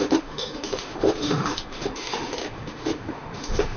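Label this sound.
zipper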